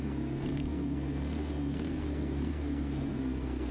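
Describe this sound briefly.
Junior dragster's single-cylinder engine running at low speed as the car rolls along, heard from a camera mounted on the car. The engine's note holds steady, drifting slightly up and down in pitch.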